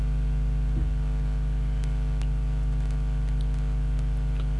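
Steady low electrical mains hum with its overtones, with a faint click about a second in.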